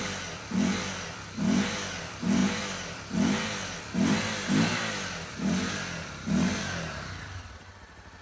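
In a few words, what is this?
motorcycle engine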